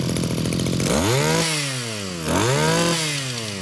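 Zenoah GE2KC brush cutter's small two-stroke engine idling, then revved twice: each time the pitch rises quickly and falls back towards idle.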